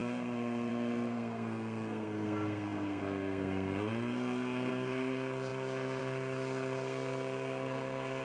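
Portable fire pump engine running hard, driving water through the hoses to two spraying nozzles. Its pitch sags near the start and slides down again over a couple of seconds, then jumps back up about three and a half seconds in and holds steady.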